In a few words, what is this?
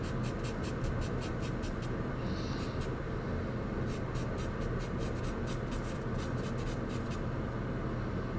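charcoal drawing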